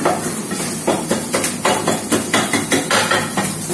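Utensil scraping and tapping irregularly against a stainless-steel frying pan as food is stirred, over a steady sizzle of frying.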